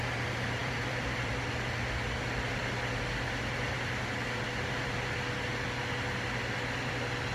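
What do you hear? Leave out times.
A steady machine hum with hiss, carrying a few faint high steady tones.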